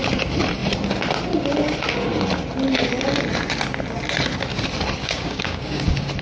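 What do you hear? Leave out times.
A sheet of paper being folded and creased by hand against a table top: frequent crisp crinkles and small sharp taps as the folds are pressed down.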